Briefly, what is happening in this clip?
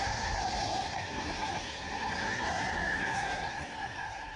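Sydney Trains stainless-steel double-deck electric train passing on the tracks.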